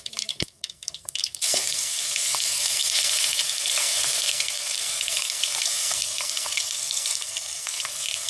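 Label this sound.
frying paste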